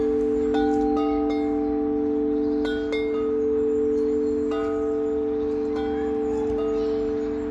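Large metal tubular wind chime ringing in the breeze, with deep, long-sustained tones. The clapper strikes fresh tubes every second or so.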